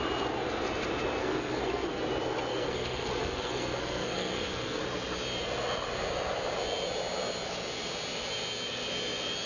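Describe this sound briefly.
A homemade electric garden tractor's 1.5-horsepower, 24-volt shunt-wound DC motor and drivetrain running steadily under load as the tractor pushes and grades soil with its front blade.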